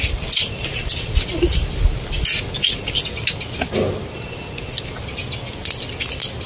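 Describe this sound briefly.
Eating sounds: chewing and smacking, with many short sharp clicks as crab shell is picked apart by hand.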